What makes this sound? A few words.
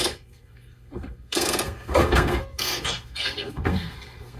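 cookware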